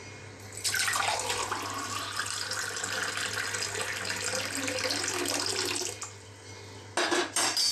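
Warm water poured from a steel saucepan into a steel tumbler: a steady splashing stream for about five seconds. Near the end, a few sharp metal clanks as the saucepan is set back on the gas stove.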